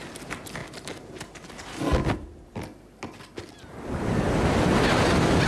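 Crashing ocean waves, a noisy rush with a single thud about two seconds in, then a wave building up and breaking louder over the last two seconds.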